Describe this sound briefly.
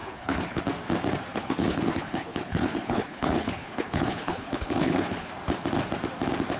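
Daylight aerial firework shells bursting into crackling effects: a dense, unbroken barrage of rapid pops and bangs, uneven in strength.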